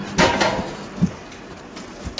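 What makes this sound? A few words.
pouring water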